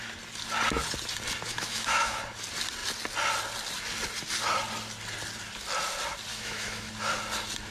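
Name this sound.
breathing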